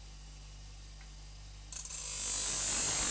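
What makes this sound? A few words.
bench grinder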